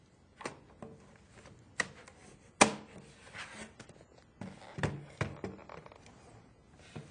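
A Dell Vostro 1310 laptop being handled: its battery slid into the bay and clicked home, then the laptop turned over and set down on a wooden desk. A string of clicks and knocks with soft rubbing between them, the sharpest about two and a half seconds in.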